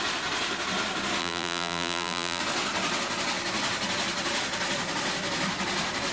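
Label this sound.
steam locomotive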